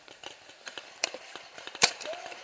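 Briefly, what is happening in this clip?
Paintball markers firing across the field in scattered sharp pops.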